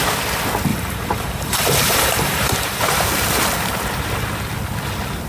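Humpback whale surfacing close by: a sudden rushing burst of spray as it breaks the surface, then water washing over its back. About two and a half seconds in there is one sharp knock, the loudest sound. Wind rumbles on the microphone throughout.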